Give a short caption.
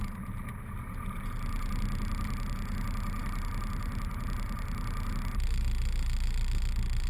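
Cessna 150's Continental O-200 four-cylinder engine and propeller running, heard from inside the cockpit.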